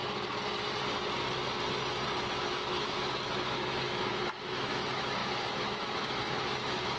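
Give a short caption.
Sheldon EXL5628 tool room engine lathe running, its gears and drive turning with the carriage power feed engaged.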